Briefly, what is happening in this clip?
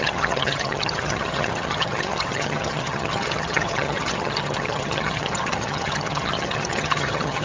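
Steady sound of running water, like a flowing stream, with fine splashy crackles throughout.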